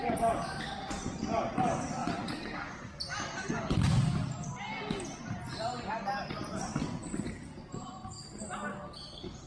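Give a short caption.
Futsal ball being kicked and bouncing on a tiled sport-court floor, repeated dull thuds and knocks with reverberation from a large hall. One louder thud comes late on.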